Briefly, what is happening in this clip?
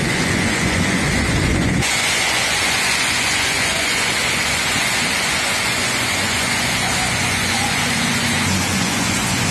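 Heavy rain pouring steadily.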